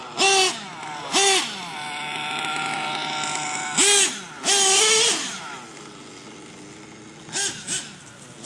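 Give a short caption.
Clockwork-modified Picco Boost .28 nitro RC engine running through a tuned pipe on its first tanks of fuel, while still being broken in. It revs up and down repeatedly, with many short high-pitched bursts of full throttle between stretches of lower, falling pitch.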